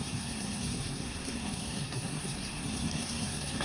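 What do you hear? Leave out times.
Battered prawns deep-frying in hot oil in a pan: a steady sizzle. A few sharp clicks come from metal tongs turning them.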